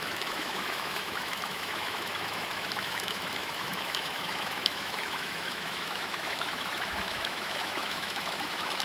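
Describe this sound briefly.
River water flowing steadily, an even, unbroken rush of current.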